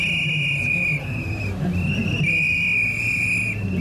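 Long, steady blasts on a whistle, one after another with short breaks, over the low running of a Lamborghini Aventador's V12 as it rolls forward.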